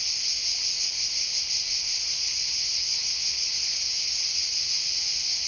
Jelsa, Hrvatska - Graveyard soundscape
Sounds of crickets, distant boat engines and people on the distatn beach. Sounds recordend on the graveyard with Zoom h4n.